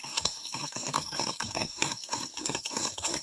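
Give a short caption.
Liquid splashing as a drink is prepared.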